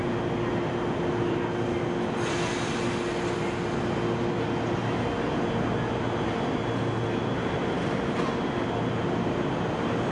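JR East 115 series electric multiple unit starting off from the platform and rolling slowly forward, with a steady hum from the train under a broad running noise. A short hiss comes about two and a half seconds in.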